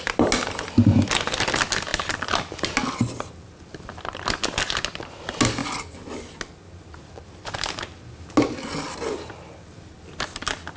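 Clear plastic piping bag crinkling as it is handled and filled with chocolate cake batter, busiest in the first few seconds and sparser after. A few sharp knocks come from the metal ladle against the stainless steel bowl.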